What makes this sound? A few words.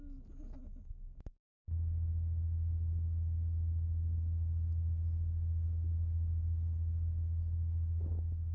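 ferry engine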